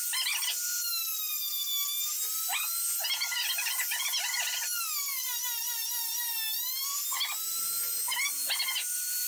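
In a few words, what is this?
router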